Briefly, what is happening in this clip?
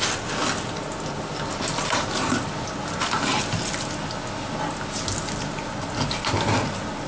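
Small boning knife cutting a raw common bream's fillet away along its rib bones on a wooden cutting board: scattered soft clicks and knife-on-bone ticks.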